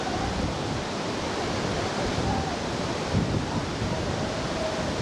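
Kaval Waterfall's water pouring down the rock face and splashing below: a loud, steady rush. The level dips slightly near the end.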